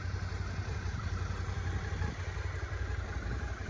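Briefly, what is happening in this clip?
Suzuki V-Strom 650's 645 cc V-twin engine idling steadily.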